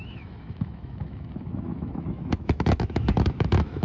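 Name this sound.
fireworks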